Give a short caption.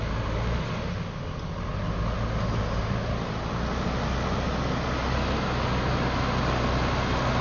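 JCB 3DX backhoe loader's diesel engine running as the machine works, growing louder as it comes near.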